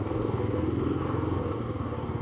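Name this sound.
motorcycle engine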